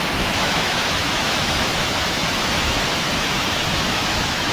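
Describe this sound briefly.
Waterfall and its fast whitewater rushing loud and steady, heard up close.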